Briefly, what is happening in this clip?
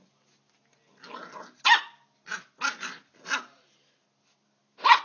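Welsh corgi puppy play-barking in about ten short, sharp barks, with low growls between some of them.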